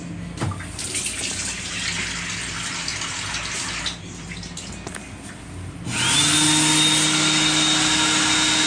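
A hiss for about three seconds. Then, after a short lull, the sensor hand dryer's blower motor spins up with a quickly rising whine, runs steadily with a high whine over a low hum for about three seconds, and winds down.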